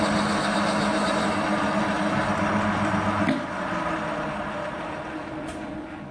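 CQ9325 benchtop metal lathe running steadily, then a sharp click a little over halfway through as it is switched off, after which the motor and spindle wind down and fade out.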